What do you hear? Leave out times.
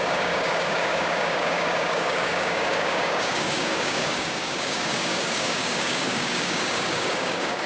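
Double roll crusher running, its two counter-rotating rolls crushing gravel poured in between them to grit under a millimetre: a loud, steady grinding rattle.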